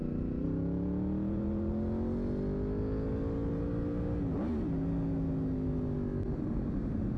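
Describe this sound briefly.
Four-cylinder sport bike engine heard from the rider's seat while riding. Its revs climb and fall several times as the throttle is opened and eased.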